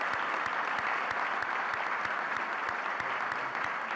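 Audience applauding, many hands clapping in a dense, steady patter that tapers slightly near the end.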